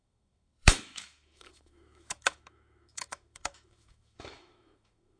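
A single shot from an Anschutz 54 Sporter bolt-action .22 LR rifle about a second in, the loudest sound, with a short ringing tail. It is followed by several quick metallic clicks, the bolt being worked to eject the case and chamber the next round.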